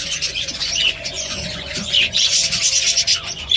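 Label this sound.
budgerigar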